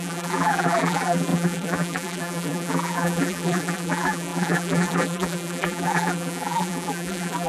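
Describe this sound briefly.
Sandhill cranes calling overhead.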